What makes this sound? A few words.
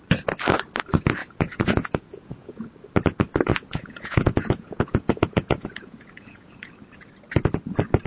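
clicks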